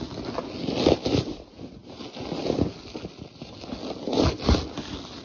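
A large parcel wrapped in bubble wrap being handled, with crinkling and scraping in irregular bursts, loudest about a second in and again about four and a half seconds in.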